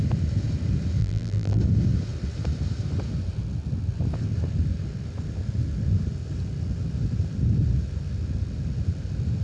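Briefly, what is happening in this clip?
Old Honda CB150R single-cylinder motorcycle being ridden, its engine mixed with heavy wind buffeting on the microphone into a low, uneven rumble that swells and dips.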